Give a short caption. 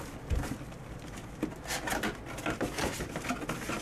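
Hands handling and opening a cardboard collectible mini-helmet box: irregular knocks and rubbing of cardboard and plastic.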